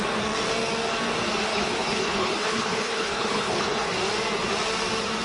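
Several gas chainsaws running together at high revs: a steady, overlapping buzz whose pitches waver slightly.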